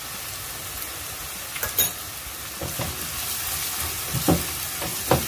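Tempe stir-frying in sweet soy sauce in a nonstick wok: a steady sizzle, with the plastic spatula scraping and knocking against the pan several times in the second half as the tempe is turned.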